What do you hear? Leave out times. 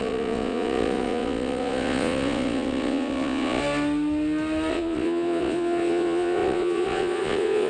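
A 1000 cc inline-four superbike engine at wide-open throttle on a dyno, its revs climbing in one long, even pull with the pitch rising steadily.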